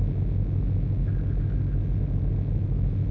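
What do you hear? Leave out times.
Harsh noise recording: a loud, dense low rumble with a fast stuttering flutter running without a break.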